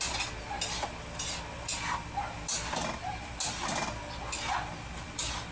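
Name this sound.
pan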